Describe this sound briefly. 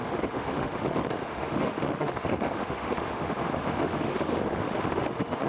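Passenger train running at a steady speed, a continuous rumble of wheels on the rails mixed with wind noise on the microphone.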